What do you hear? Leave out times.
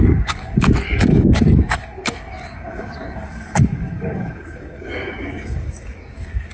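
Spade blade chopping repeatedly into stony soil at the bottom of a planting hole, loosening it.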